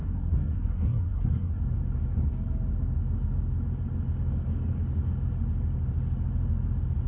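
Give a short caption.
Interior noise of a TransPennine Express Class 185 diesel multiple unit running at low speed as it pulls into a station: a steady low rumble with the diesel engine's hum beneath, and occasional short clicks and knocks.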